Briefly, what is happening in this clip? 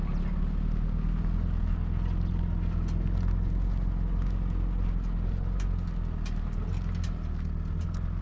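An engine running steadily at a low, even pitch, with scattered light clicks and knocks over it.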